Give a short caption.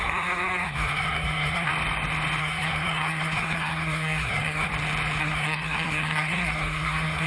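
Formula Enterprise race car's engine running hard, heard from the open cockpit over a steady rush of wind.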